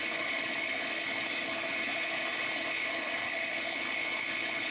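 Wood lathe motor running at a steady speed with a constant whine, spinning a turned wooden piece; right at the end it is switched off and its pitch starts falling as it winds down.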